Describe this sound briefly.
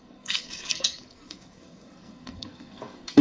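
Water dripping and splashing into the tub of wet laundry in an LG 16 kg top-load washing machine paused mid-rinse, with a couple of louder splashes.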